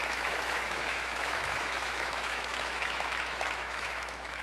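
Congregation applauding, steady at first and then dying away near the end.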